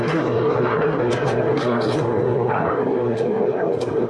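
Amana electric clothes dryer running with its back panel off, started moments earlier for a test run: a steady hum and rumble from the motor and turning drum, with scattered light ticks.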